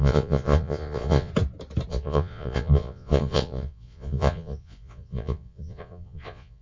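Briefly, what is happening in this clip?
Hand screwdriver driving a screw through a metal shelf bracket into a steel drywall anchor in the wall.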